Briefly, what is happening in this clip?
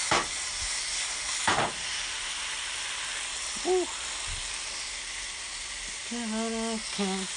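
Strips of sliced steak sizzling steadily in oil in a nonstick frying pan.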